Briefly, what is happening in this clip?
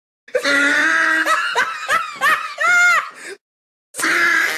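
High-pitched laughter in three bouts, each a run of quick 'ha' pulses, broken by two short, abrupt gaps of silence.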